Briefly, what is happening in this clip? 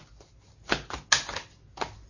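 A tarot deck being shuffled by hand: a string of soft, irregularly spaced card snaps and taps.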